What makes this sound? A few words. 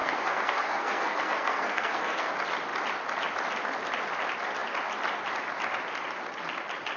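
audience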